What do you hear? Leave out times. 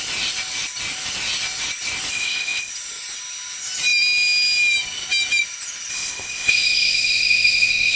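CNC router spindles milling a foam block.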